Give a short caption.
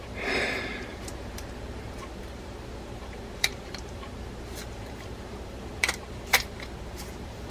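Scattered light clicks and taps of small metal reel parts being handled and fitted together on a workbench.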